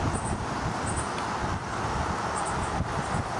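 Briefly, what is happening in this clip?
Road traffic noise and wind rushing over the microphone of a moving bicycle.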